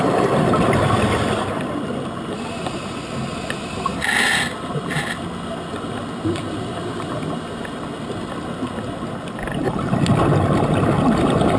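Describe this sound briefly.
Scuba diver breathing through a regulator underwater: several rumbling bursts of exhaled bubbles, with a few short hissing inhalations in between.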